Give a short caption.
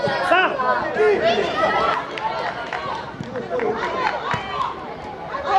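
Several voices talking and calling out over one another, as from coaches and spectators at the side of a football pitch, with no single clear word.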